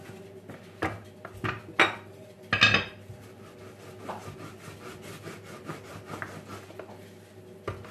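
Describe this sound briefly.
Dough being worked on a floured countertop.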